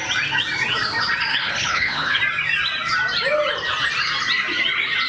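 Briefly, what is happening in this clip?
Many caged white-rumped shamas (murai batu) singing and chattering over one another in a dense, unbroken chorus of quick, varied notes.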